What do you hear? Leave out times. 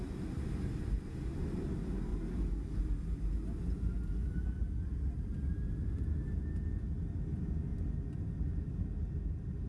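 Boeing 737-700's CFM56-7B turbofan engines heard from a cabin window seat beside the wing: a steady low rumble while taxiing onto the runway.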